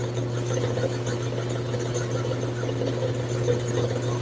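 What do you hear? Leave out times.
Steady low mechanical hum, like a small motor running, unchanging throughout.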